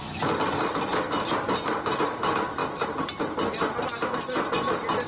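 Metal spatula scraping and clanking against a steel wok in rapid, repeated strokes as rice is stir-fried.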